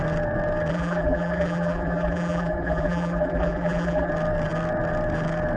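Electric mountain bike's drive motor whining steadily under full Turbo-mode assist on a climb. A lower hum under the whine pulses about twice a second.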